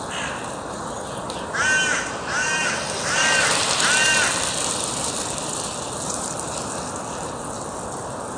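A parakeet giving four harsh, screeching calls in quick succession, about two-thirds of a second apart, a couple of seconds in, after one fainter call near the start.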